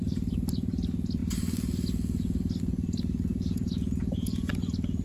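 A small engine running steadily, a low drone with a fast even pulse, with faint scattered ticks and crackles above it.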